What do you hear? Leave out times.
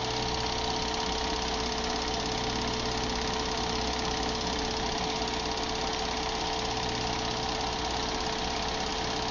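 8mm film projector running, a steady mechanical whir with a constant hum and hiss, the only sound on a silent home-movie reel.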